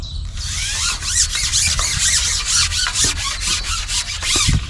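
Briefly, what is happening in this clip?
Small birds chirping.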